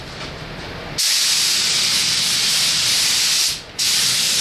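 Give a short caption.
Compressed-air paint spray gun hissing steadily as it sprays the colour coat, with five short breaks where the trigger is let go between passes.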